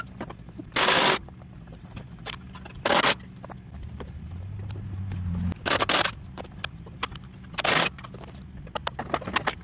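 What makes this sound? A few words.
impact driver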